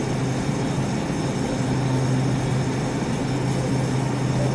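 Steady low hum of supermarket refrigeration and air-handling equipment, with a faint even background hiss.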